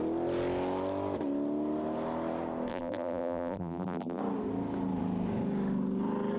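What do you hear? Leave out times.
Several performance cars accelerating hard past, one after another. Each engine's pitch climbs and drops back at the gear changes, and the sound changes abruptly a few times as one car gives way to the next.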